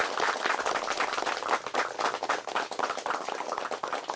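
A crowd clapping: dense, continuous applause.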